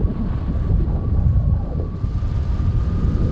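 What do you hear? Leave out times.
Airflow buffeting a wing-mounted camera's microphone on a hang glider in flight: a steady heavy low rumble with irregular gusty surges. A faint steady high tone runs through it.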